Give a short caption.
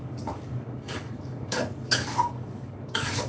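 Metal spatula scraping and clinking against a metal wok as spiced rice with potatoes is stirred and turned, in irregular strokes.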